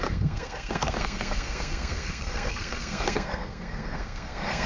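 Propain Tyee 29-inch mountain bike ridden down a dirt trail: tyres rolling with a steady rumble and rattle. Two sharp knocks, about a second in and again a little after three seconds, as the bike hits bumps.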